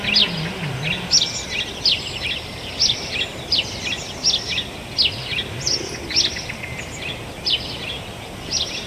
Chemin des Ronferons, Merville-Franceville-Plage, France - Birds and a pony
Birds and a pony during the Covid-19 pandemic, Zoom H3VR, Binaural
Normandie, France métropolitaine, France